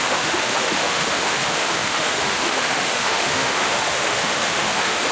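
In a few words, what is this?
stream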